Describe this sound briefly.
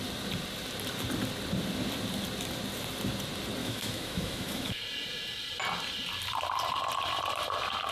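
After a faint steady hiss, liquid is poured into a vessel in several pours, each rising in pitch as the vessel fills.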